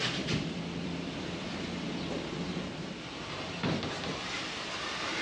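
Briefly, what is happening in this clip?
Plastic kayak hull being pushed and rolled onto a small utility trailer over PVC-pipe-sleeved bars: irregular knocks and clunks over a low rolling rumble.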